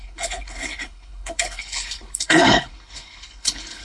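Drinking from a glass mason jar of iced tea: swallowing sounds and small clicks of ice cubes against the glass, then one brief, louder sound about two and a half seconds in.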